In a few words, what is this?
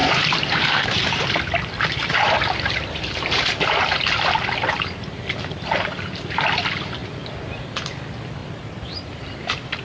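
water splashing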